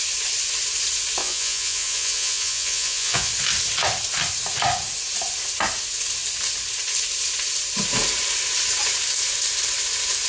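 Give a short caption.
Chef's knife chopping celery on a wooden cutting board: a quick run of sharp knocks.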